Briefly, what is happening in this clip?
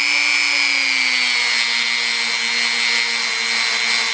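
Dremel rotary tool spinning a small wire brush against the corroded steel tang of an old screwdriver, scrubbing off rust.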